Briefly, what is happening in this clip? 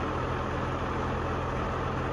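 A vehicle engine running steadily.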